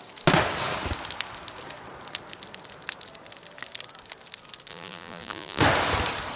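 Two aerial fireworks shells bursting with loud booms about five seconds apart, each trailing off in a rolling echo. A faint crackling runs underneath.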